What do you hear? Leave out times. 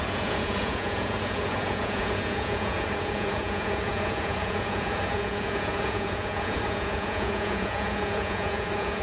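Loaded iron-ore freight train rolling past at speed: a steady, loud rumble of its wagons' steel wheels on the rails, with a few steady tones over it.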